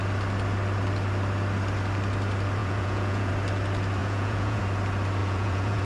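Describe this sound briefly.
1998 Bombardier BR-160 snowcat's engine running steadily with a constant low hum as the machine pushes snow with its front blade.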